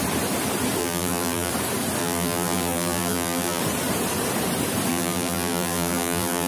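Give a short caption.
Steady rushing of flowing water, with an even high hiss on top.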